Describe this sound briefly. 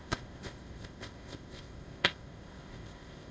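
Kitchen knife chopping a tomato on a plastic cutting board: a run of light, irregular taps of the blade on the board.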